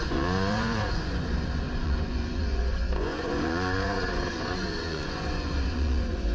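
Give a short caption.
A 1974 Maico 440's two-stroke single-cylinder engine under racing load, its pitch climbing and falling again and again as the throttle is opened and closed through the gears.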